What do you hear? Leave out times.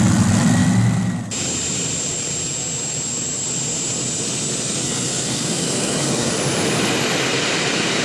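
A multi-engine, supercharged piston modified tractor idling with a low, even rumble.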